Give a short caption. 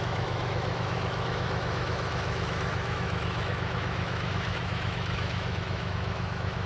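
Lead diesel locomotives of a heavy freight train working under power as they pull the train away, a steady engine drone that slowly fades as they recede. The freight cars roll past as the drone fades.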